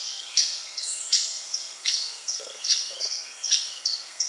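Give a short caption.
Woodland birds singing together: a busy dawn-chorus-like mix of short high chirps, whistles and trills from several birds, overlapping without a pause.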